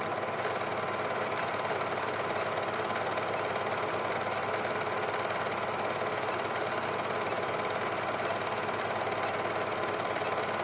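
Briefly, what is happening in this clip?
Steady whirr and clatter of a cine film projector running, with faint regular ticks from its mechanism.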